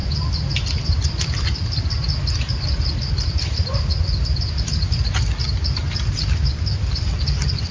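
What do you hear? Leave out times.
Insects trilling steadily, a high, rapidly pulsing buzz, over a low rumble of background noise.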